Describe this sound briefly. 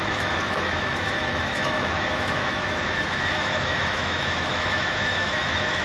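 Steady whirring drone of a ventilation fan, with a few faint fixed whining tones over a constant rushing noise.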